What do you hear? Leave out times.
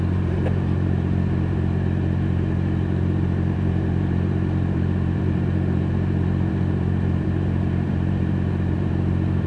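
An engine running steadily at idle: a low, even hum that holds the same pitch throughout.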